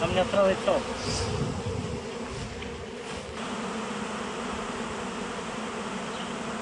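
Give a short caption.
A swarm of honeybees humming steadily, many bees in flight at once around the hive box.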